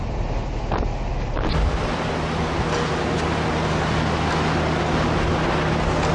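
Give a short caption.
Wind and rushing sea noise from a warship in storm waves.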